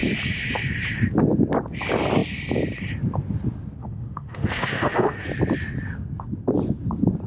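A rider shushing a horse three times, each a long soothing "shh" of about a second or more, to calm it after a spook. Under it the horse's hooves clop unevenly at a walk on a paved lane.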